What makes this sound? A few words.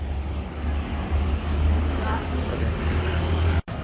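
motorbike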